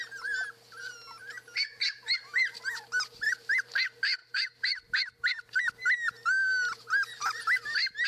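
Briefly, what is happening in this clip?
A litter of 20-day-old Australian Shepherd puppies whining and squeaking in short, high-pitched, overlapping calls.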